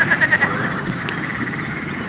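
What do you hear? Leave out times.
Frogs calling.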